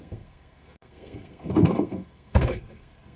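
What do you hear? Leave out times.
Wooden knocks and thumps as a rough-sawn lumber frame is lifted, bumped and set down on a plank floor. About six irregular knocks.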